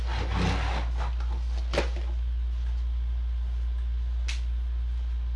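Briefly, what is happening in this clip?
Loud, steady low electrical hum on the recording, the audio fault the uploader apologises for.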